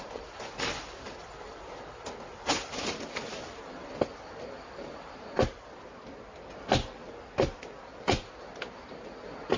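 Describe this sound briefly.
Bamboo being chopped with a blade.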